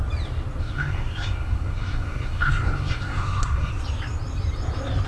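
Birds chirping in short, quick calls over a steady low background rumble.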